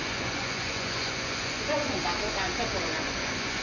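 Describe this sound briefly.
FY800J heating-blade fabric slitter rewinder running, a steady even hiss with faint high steady tones as white fabric is slit into narrow strips and wound onto rows of small rolls.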